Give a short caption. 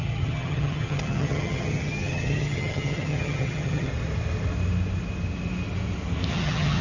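Steady road traffic on a city street.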